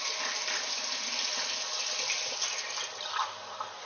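Kitchen tap running water into a drinking glass; the flow stops about three seconds in.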